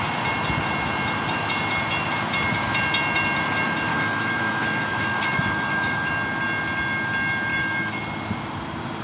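Level-crossing warning bells ringing in a quick repeating pattern as a CSX freight train approaches, over a low rumble. A steady high tone is held through most of it and stops about seven and a half seconds in.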